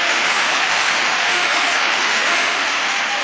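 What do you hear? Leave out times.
Audience applauding steadily.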